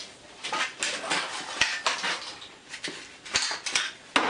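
Hard objects clattering and knocking irregularly as someone rummages through stored gear to pull out a sword, with a few sharper knocks standing out.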